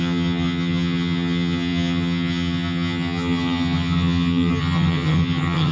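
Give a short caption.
Yamaha Wave Blaster 701 jet ski's two-stroke twin engine running hard at a steady high pitch.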